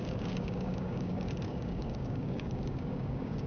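Inside a car's cabin: the steady hum of the engine and road noise as it drives, with scattered light ticks of raindrops hitting the windshield.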